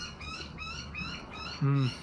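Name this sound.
animal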